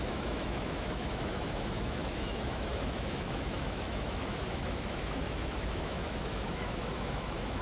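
Shallow river water rushing steadily over rock ledges and small cascades.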